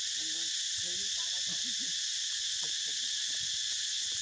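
Steady, high-pitched chorus of insects shrilling without a break, with faint short pitched calls coming and going beneath it.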